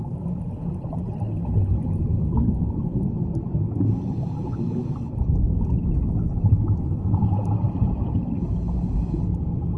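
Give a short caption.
Scuba divers breathing through their regulators underwater.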